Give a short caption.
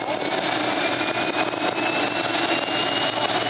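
Modified multi-engine pulling tractor running loud.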